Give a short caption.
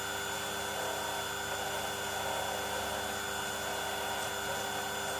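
Small electric power tool running steadily while cutting a wooden part, its motor whine holding level. The cutting noise rises and falls as the wood is worked.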